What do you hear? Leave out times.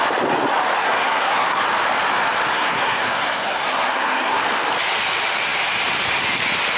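Steady street noise of road traffic driving past.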